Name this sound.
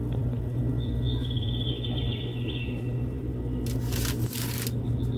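bird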